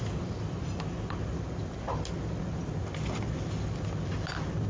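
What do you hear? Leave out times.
Scattered light clicks and taps from handling a food container and utensils.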